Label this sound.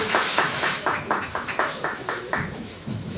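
applause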